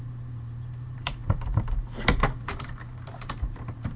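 Computer keyboard typing: a quick run of keystrokes starting about a second in, over a steady low hum.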